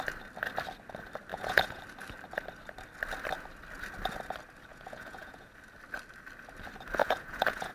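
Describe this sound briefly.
Mountain bike rattling and clattering over a rough dirt trail, tyres crunching on dry ground.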